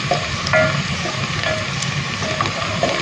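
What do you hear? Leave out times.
Sliced onions sizzling in hot ghee in a metal pot while a wooden spoon stirs them. The hiss is steady.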